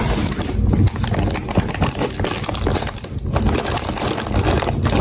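Lay's potato chip bags crinkling with dense crackles as they are handled, with chips sliding out onto a wooden tray near the start.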